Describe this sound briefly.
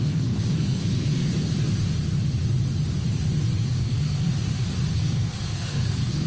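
Atlas V rocket's RD-180 first-stage engine firing during ascent: a steady, deep rumbling noise that stays even throughout.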